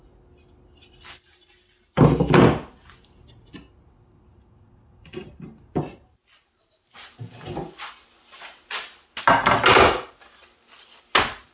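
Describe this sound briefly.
Woodworking handling sounds as a wooden canoe yoke is set down and clamped in a bench vise.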